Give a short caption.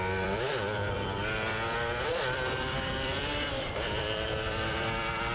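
Yamaha F1ZR's single-cylinder two-stroke engine pulling through the gears while ridden, its pitch climbing in repeated runs that drop back at each shift.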